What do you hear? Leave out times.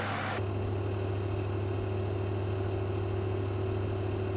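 Steady hum of a running electric oven.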